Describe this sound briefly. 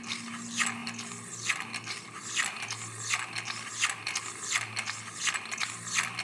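Safety razor blade sharpener being cranked by hand.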